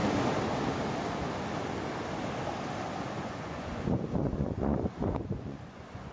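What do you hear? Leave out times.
Low surf breaking and washing onto a sandy beach in a continuous rushing wash that swells and eases.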